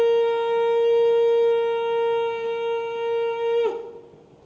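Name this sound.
conch shell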